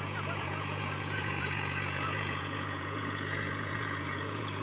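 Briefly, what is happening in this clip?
Farm tractor's diesel engine running steadily while pulling a rotavator through a flooded paddy field.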